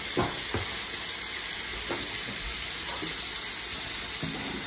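Chopped bacon sizzling in oil in a frying pan, a steady hiss, with a few faint clicks.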